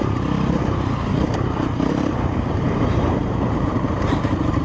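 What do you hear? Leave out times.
Motocross bike engine heard close up from an onboard camera, revving up and down continuously as it is ridden hard around the track.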